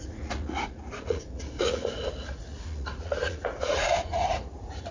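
A small walnut box being handled and turned over in the hands, giving faint rubbing and scattered light knocks and clicks of hands and fingers on the wood.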